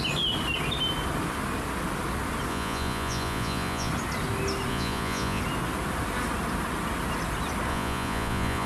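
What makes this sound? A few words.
bird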